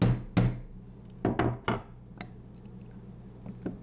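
Ball-peen hammer tapping a steel roll pin punch to drive the bolt catch roll pin into an AR-15 lower receiver, with sharp metal-on-metal strikes. Two strikes come at the start and a quick group of three about one and a half seconds in, followed by a lighter tap and a couple of faint knocks near the end.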